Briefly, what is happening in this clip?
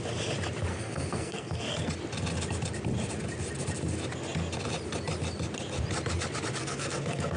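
Paintbrush scrubbing and dabbing PVA glue over a textured model embankment: a soft, irregular scratching of bristles.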